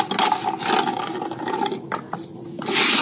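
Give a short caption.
Two dogs working a homemade PVC-pipe and plastic-bottle puzzle feeder: irregular knocks, clatters and scrapes of plastic parts being pushed and pawed.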